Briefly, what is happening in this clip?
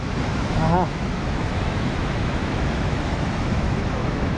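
Steady rushing wind noise on the microphone of a camera riding on a moving motorcycle.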